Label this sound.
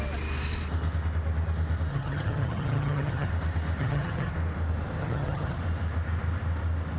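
diesel engine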